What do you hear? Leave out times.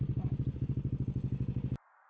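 Yamaha Aerox scooter's single-cylinder engine idling with a steady pulsing beat.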